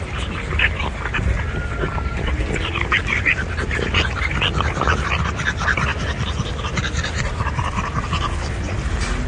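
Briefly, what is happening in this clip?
Shar-Pei puppies playing.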